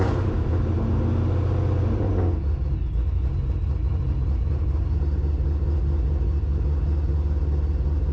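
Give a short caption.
Pontiac GTO's LS V8 just after a cold start, heard from the driver's seat.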